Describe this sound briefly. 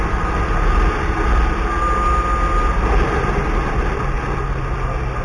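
Snowmobile engine and track running at speed on a trail, a steady whine over a heavy low rumble, its pitch wavering slightly.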